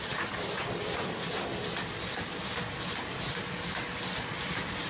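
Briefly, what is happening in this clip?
DCGF32-32-10 glass-bottle carbonated drink rinsing-filling-capping machine running.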